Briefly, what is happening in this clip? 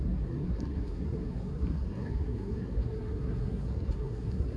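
Steady low rumble inside the cabin of an Airbus A320neo as it taxis, from its engines at taxi power and its wheels rolling over the taxiway.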